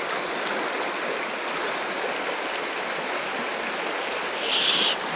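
Steady rush of river water flowing through a shallow riffle. Near the end come a few short, high hissing bursts, each about half a second long.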